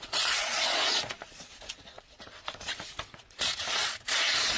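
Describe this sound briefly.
Small blade of a Victorinox Swiss Army knife slicing through a sheet of paper.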